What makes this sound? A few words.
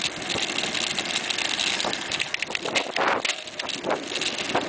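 wind noise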